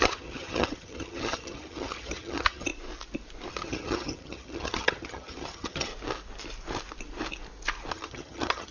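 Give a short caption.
Close-miked biting into a block of soft powdery ice and chewing it: a dense, unbroken run of crunches and crackles.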